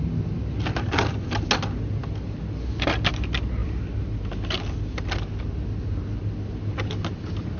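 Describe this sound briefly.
Plastic blister packs of toy cars clicking and crackling as they are handled and flipped through on a wire peg rack, in irregular clusters, over a steady low rumble.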